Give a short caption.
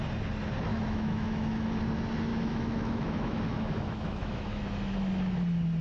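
Honda CBR sport motorcycle's engine running at steady revs while riding, under heavy wind rush on a helmet-mounted camera.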